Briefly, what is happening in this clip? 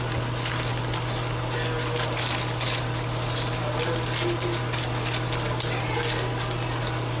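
Tint brush stroking hair colour onto a foil sheet, with faint foil crinkles and scattered soft ticks over a steady low hum.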